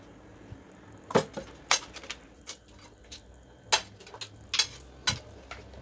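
Handling noise: a handful of sharp, irregular clicks and knocks as a plastic Bluetooth speaker and a power bank are moved and set down on a hard tabletop and a USB cable is handled.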